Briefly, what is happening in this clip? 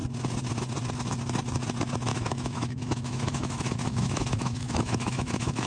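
Stacks of Philippine peso paper banknotes being flicked through and counted by hand: fast crisp paper flicks and rustling, over a steady low hum.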